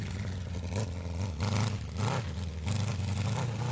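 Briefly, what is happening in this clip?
Honda CBR1000RR inline-four superbike engine in an off-road buggy, running and revving up and down as it drives, with a few sharp knocks.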